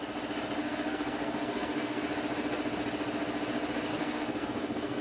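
Yamaha Mio Soul i 125 scooter's single-cylinder fuel-injected engine idling steadily with an even, fast pulse.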